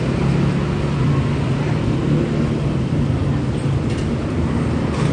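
City street traffic: a vehicle engine running close by with a steady low drone over general road noise.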